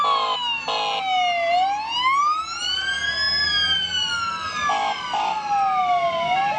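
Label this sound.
siren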